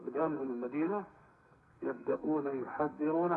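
A man speaking, most likely in Arabic, in two phrases with a short pause between, the voice thin and muffled as from an old recording.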